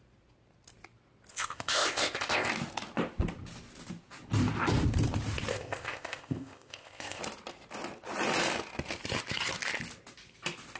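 A paper coin-roll wrapper torn open and crinkled, starting about one and a half seconds in, mixed with pennies sliding out and clinking against each other on a wooden table as they are spread out.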